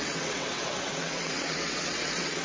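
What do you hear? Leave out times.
Dyson V8 cordless stick vacuum running steadily, a rush of airflow with a thin high whine from its motor.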